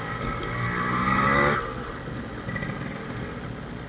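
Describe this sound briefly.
Yamaha RX100 two-stroke single-cylinder engine running at low speed.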